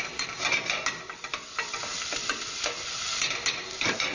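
Diced onion and green pepper sizzling in butter in a nonstick saucepan while a utensil stirs them, knocking and scraping against the pan with repeated sharp clicks.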